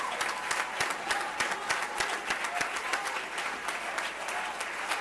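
Audience applauding: a dense, even round of many hands clapping.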